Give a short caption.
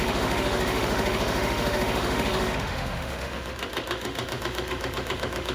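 Yanmar 155D tractor's diesel engine running steadily.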